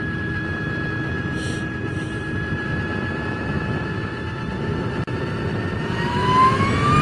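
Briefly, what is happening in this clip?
Energica electric motorcycle riding at speed.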